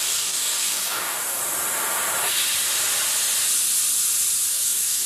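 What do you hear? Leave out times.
Handheld plasma cutter torch cutting steel plate.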